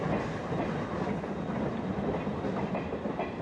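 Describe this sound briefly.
Two steam tank locomotives, JNR classes C11 and C10, working double-headed. First comes a steady hiss of steam from the cylinder drain cocks.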